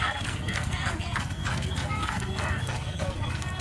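A steady low motor hum under faint background voices, with a quick, evenly repeating high chirp about three times a second and scattered small clicks.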